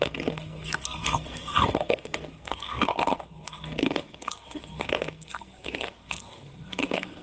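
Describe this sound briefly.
Close-up biting and chewing of roasted clay pot (gullak) shards coated in cream: a steady run of sharp, irregular crunches as the baked clay breaks between the teeth.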